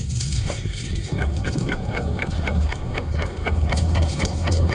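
A metal jewelry clasp being worked open, clicking in a rapid, even run of about five small clicks a second for a few seconds, starting just over a second in.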